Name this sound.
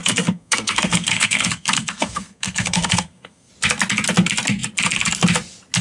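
computer keyboard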